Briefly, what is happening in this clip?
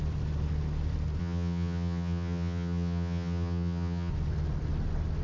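Steady low drone of the Sabuk Nusantara 71 passenger ship's engine, heard on the open deck, with an even hiss of wind and water over it.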